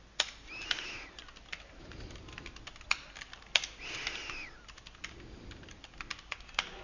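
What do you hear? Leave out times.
Typing on a computer keyboard: irregular key clicks with short pauses, a few of them sharper and louder than the rest.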